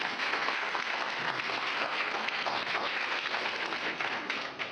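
An audience applauding: many hands clapping together in a dense, steady patter that dies away near the end.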